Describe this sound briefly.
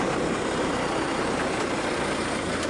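A motor engine running.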